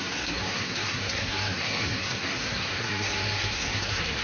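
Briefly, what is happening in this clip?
Unagi eel fillets sizzling on a wire-mesh grill: a steady hiss of fat and juices cooking.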